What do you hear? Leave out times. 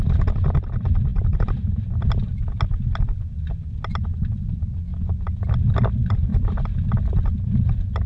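Vehicle driving fast over a rocky dirt road, heard from inside the cabin: a steady low rumble with frequent, irregular knocks and rattles from the rough, stony surface.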